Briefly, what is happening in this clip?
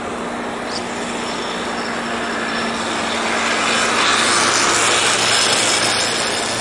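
A passing vehicle.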